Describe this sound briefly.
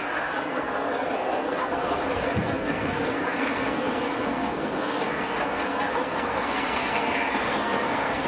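LNER A4 Pacific steam locomotive 60007 Sir Nigel Gresley approaching with its train, its running noise growing louder as it nears.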